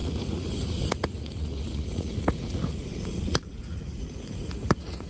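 Open wood fire burning under skewers of marinated paneer and vegetables, with a steady hiss and several sharp crackling pops.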